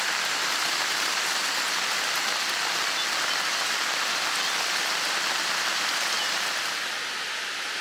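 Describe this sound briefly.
Heavy rain pouring steadily, an even hiss of drops striking the ground and splashing into puddles.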